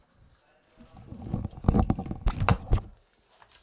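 A cluster of low rumbling thumps and several sharp knocks, starting about a second in and lasting about two seconds.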